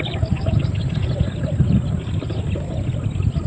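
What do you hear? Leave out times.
Outdoor riverside ambience: small birds chirping again and again over a steady low rumble, with a constant thin high-pitched hiss.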